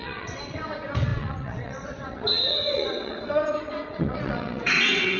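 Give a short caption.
Basketball bouncing on a gym court, with knocks scattered through, under the chatter and calls of many spectators and players echoing in the hall.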